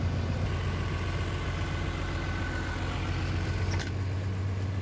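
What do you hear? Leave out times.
Tata LPT 2515 truck's diesel engine idling steadily.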